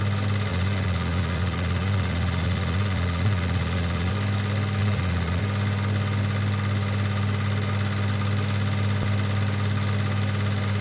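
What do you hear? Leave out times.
Cine film projector running: a steady motor hum with a whirring hiss over it.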